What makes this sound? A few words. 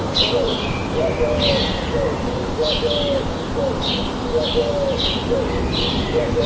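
bird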